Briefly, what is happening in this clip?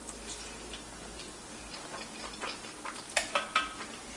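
Close-miked eating: quiet chewing of pasta with scattered light clicks of a metal utensil against an enamelled cast-iron pan.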